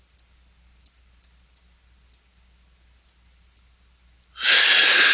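Pen tip tapping faintly on a tablet screen while handwriting, about seven light, irregular ticks. A short breath is heard near the end.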